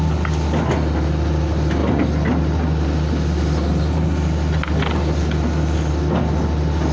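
Hitachi excavator's diesel engine running steadily, heard from inside the cab as the boom and bucket work. Occasional short knocks and cracks sound over the engine.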